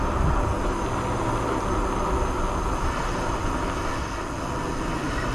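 Wind rushing over the microphone, with tyre noise, as an e-bike rolls along a paved street at about 15 mph. The sound is a steady rush, heaviest in the deep rumble.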